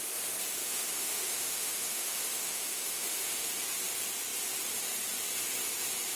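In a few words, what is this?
milling machine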